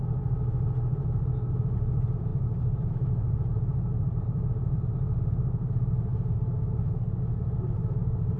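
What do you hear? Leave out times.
MAN NG 313 articulated bus's six-cylinder diesel running under way, a steady low engine drone whose pitch drifts slowly with engine speed.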